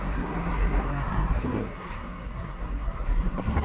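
Car driving: a steady low rumble of engine and road noise inside the car, with brief knocks near the middle and just before the end.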